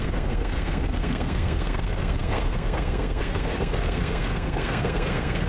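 Freight train cars rolling past at close range: a loud, steady rumble of steel wheels on the rails with scattered clanks and clicks.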